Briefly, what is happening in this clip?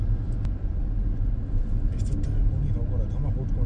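Car driving, heard from inside the cabin.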